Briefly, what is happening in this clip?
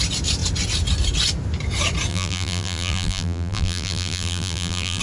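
Knife blade shaving and scraping a piece of wood in quick, repeated strokes.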